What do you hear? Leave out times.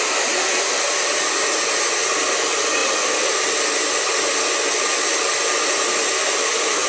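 Handheld hair dryer running steadily on one setting: a constant rush of air with a faint steady hum in it.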